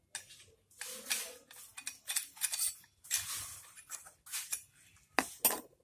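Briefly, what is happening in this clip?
Metal parts of a Tianhong sewing-machine servo motor clinking and knocking as the motor is fitted to its mounting bracket by hand.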